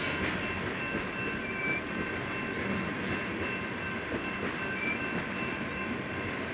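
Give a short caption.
BNSF freight train's cars rolling steadily past: a continuous rumble of steel wheels on rail with some clickety-clack. A few steady high-pitched tones ring through it.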